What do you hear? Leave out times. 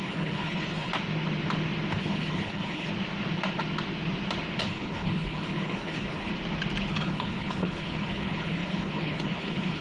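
Long fingernails tapping on the plastic underside of an Acer laptop: scattered sharp clicks at irregular intervals, some in quick pairs, over a steady background hum and hiss.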